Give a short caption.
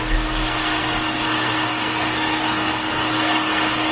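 Vertical milling machine running steadily, a constant hum with a high whine, as a small end mill makes a light pass along the cocking slot of a Weihrauch HW95 air-rifle piston. The pass knocks down the high spots in the slot that make cocking feel rough.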